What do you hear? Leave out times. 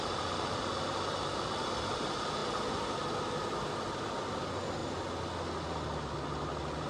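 Off-road vehicle's engine running at low, steady revs while climbing a dirt trail.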